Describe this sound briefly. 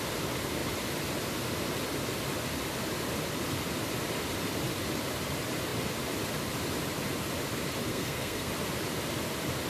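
A waterfall in flood.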